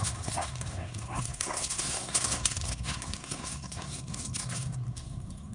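Excited dog moving about on gravel: a dense, irregular crunching of the stones underfoot, with a few short high whines mixed in, easing off about four and a half seconds in.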